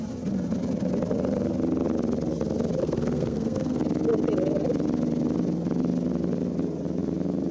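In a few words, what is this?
engine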